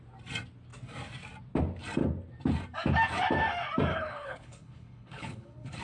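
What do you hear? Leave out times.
A steel trowel scraping and knocking as it works cement mortar on a rough wall, in repeated short strokes.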